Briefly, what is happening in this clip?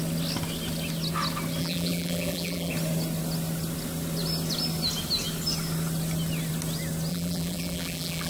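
Birds calling in repeated series of quick, high chirps over a steady low hum.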